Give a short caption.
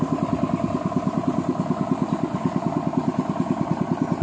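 Small engine of a motorized wooden boat (motor bangka) running steadily at cruising throttle, with a fast, even firing beat.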